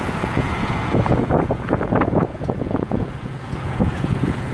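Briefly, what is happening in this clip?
A steady low engine hum, with wind gusting on the microphone and background voices.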